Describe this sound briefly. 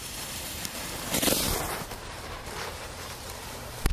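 A rising hiss of burning pyrotechnics.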